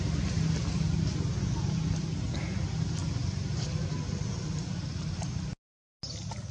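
Steady low rumble of a vehicle engine running, with a few faint clicks over it; the sound cuts out completely for about half a second near the end.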